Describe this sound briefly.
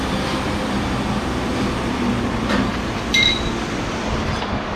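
Steady drone of running machinery in a diesel generator room.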